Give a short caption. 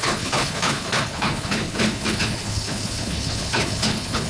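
Compressed-air gravity-feed spray gun hissing steadily as it sprays paint onto a car bonnet.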